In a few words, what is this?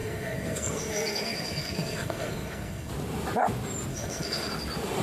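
dog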